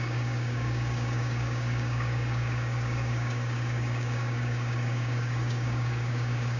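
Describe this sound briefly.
A steady low hum over a constant hiss, unchanging throughout, with a few faint ticks.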